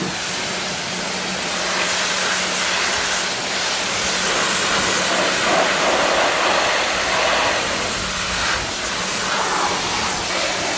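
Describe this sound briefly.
Pressure washer jet spraying water onto a car's body panels: a steady hiss that shifts as the spray moves across the surfaces, over the pressure washer's pump motor humming at one steady pitch.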